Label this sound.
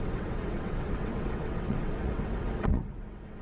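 car door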